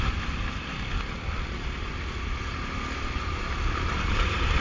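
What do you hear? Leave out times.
Trail motorcycle running at road speed in a group of motorcycles, with engine noise and a heavy low rumble of wind on the handlebar-mounted microphone.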